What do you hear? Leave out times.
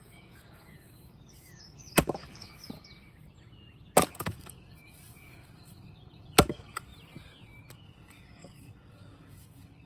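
An axe splits knotty red maple firewood rounds.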